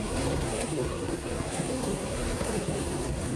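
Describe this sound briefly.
Norfolk Southern mixed freight train's cars rolling past at speed: a loud, steady rumble and rattle of steel wheels on the rails, with clickety-clack over the rail joints.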